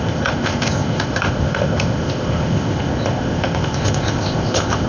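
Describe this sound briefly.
Irregular light clicks and taps of metal parts and hand tools being handled at a motorcycle's S&S carburetor and air cleaner, a few sharper knocks among them, over a steady low hum.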